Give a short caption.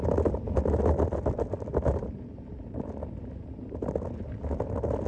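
Mountain bike riding fast down a rough dirt trail: tyres rolling and crunching over the ground, with the bike rattling and clattering over bumps.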